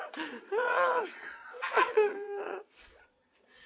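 Bursts of laughter and shrill, squealing voices, with a short held note just before the sound drops away near the end.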